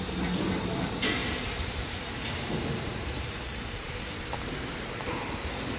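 Steady hiss of workshop machinery running in a CNC router shop, with a short clack about one and a half seconds in.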